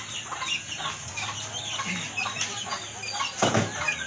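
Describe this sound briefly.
Backyard fowl clucking over a steady low hum.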